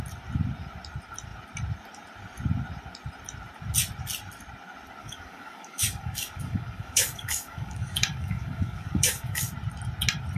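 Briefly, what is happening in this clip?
Fingers squishing and kneading rice and fish head curry on a plate.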